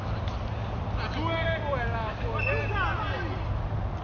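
Footballers' voices shouting and calling out across the pitch during play, heard at a distance over a steady low hum.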